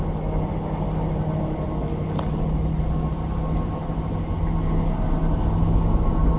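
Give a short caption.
Wind buffeting the microphone as a fluctuating rumble, over a steady low hum.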